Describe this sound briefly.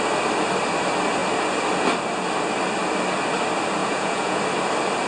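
A 1990s Chevrolet pickup's engine cranking with a hesitation.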